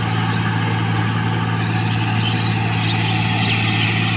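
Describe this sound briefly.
New Holland 1545 combine harvester running steadily as it harvests rice: a constant, loud, low engine drone with the machine's working hum above it.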